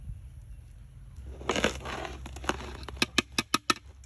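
Cooked biryani rice being scooped and turned over with a ladle in a large aluminium pot: a dry rustling scrape of rice about a second in, then a quick series of sharp knocks of the ladle against the pot.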